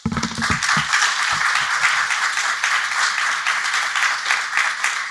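Audience applauding, a dense patter of many hands clapping that starts suddenly and keeps up steadily. A few low thumps near the start come from a handheld microphone being set down on the table.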